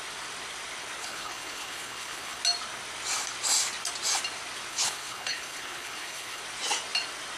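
Chopsticks clicking and scraping against a ceramic bowl as the last cold ramen noodles are picked out: a handful of scattered taps, with a short slurp about halfway through.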